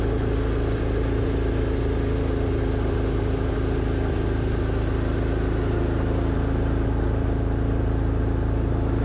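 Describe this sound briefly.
Motorbike engine running steadily on the road, with wind rumble on the microphone.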